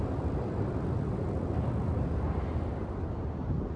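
Wind buffeting the microphone of a camera moving along on a bicycle: a loud, low rumbling rush.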